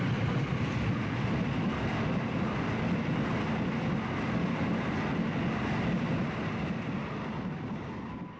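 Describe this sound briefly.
Passenger train behind a diesel locomotive running straight through a station without stopping.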